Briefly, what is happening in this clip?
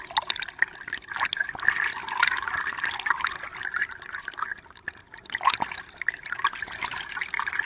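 River water lapping, trickling and splashing close up at the waterline of a rowboat as the oars dip and pull through the water.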